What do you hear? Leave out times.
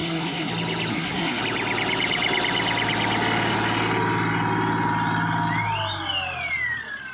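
John Deere farm tractor's diesel engine running and revving as it drives through deep, fast-flowing floodwater, its pitch rising and falling.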